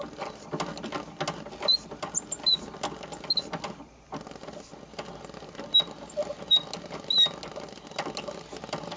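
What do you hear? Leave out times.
Hand-cranked mutoscope running: its reel of picture cards flicks past the stop in a fast, steady clatter over the whir of the crank gears, with short high squeaks here and there.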